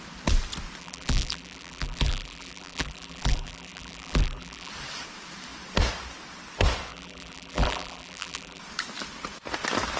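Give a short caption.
Firewood being split by hand.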